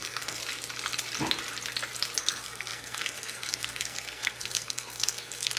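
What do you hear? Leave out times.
Hot oil crackling and sizzling as dried chiles are quickly fried in a pan, a dense, even crackle of many small pops.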